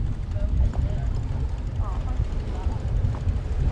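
Uneven low rumble of wind buffeting the microphone of a camera on a moving bicycle, with faint voices in the background.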